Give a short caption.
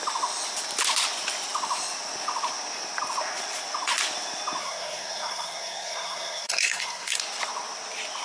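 Dry dead branches cracking and snapping as they are handled and broken.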